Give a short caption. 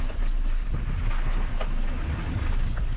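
Mountain bike ridden on a dirt trail: a steady rush of wind buffeting the camera microphone, with tyre noise and scattered sharp knocks and rattles from the bike over rough ground.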